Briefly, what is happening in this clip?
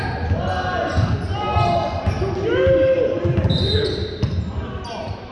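Live basketball play in a large echoing sports hall: the ball bouncing, shoes squeaking on the wooden court, and players shouting.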